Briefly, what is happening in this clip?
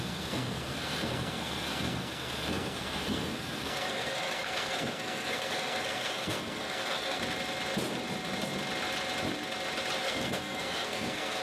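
Produce grading and packing line machinery running.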